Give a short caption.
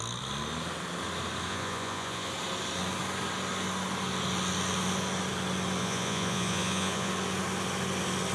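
Kubota tractor's diesel engine running steadily under load, pulling a rotary tiller.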